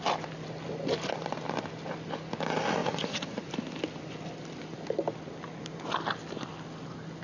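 Irregular crunching and rustling with scattered sharp clicks, over a faint steady hum.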